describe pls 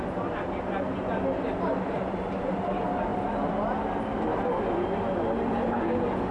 Soundscapes > Urban
Subway CDMX People Talking Doors
I took a trip on the Subway at Mexico City, there's a nearby kid talking and a few people in the background. You can hear the train going from one stop to another, and the door alarm.
subway, Child, People